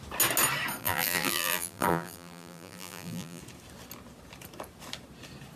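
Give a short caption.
Plastic sachets of an instant-noodle cup crinkling and tearing.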